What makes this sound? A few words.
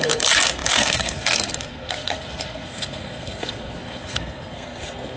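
card pack wrapper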